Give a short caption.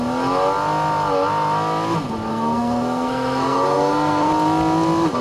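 Porsche 718 Cayman GT4 RS's naturally aspirated 4.0-litre flat-six revving hard under acceleration.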